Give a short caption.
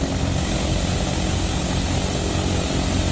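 Il-14's Shvetsov ASh-82T 14-cylinder radial engine running steadily with its propeller turning, a continuous loud engine drone.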